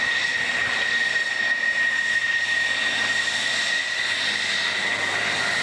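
F-16 fighter jet's engine running at taxi power: a steady high whine over a continuous rushing hiss.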